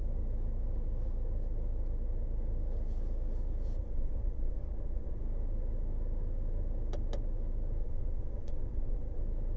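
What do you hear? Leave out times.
DAF XF 106 truck's diesel engine idling steadily, heard from inside the cab.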